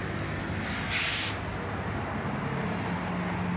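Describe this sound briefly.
City bus engines and heavy road traffic passing on a multi-lane avenue.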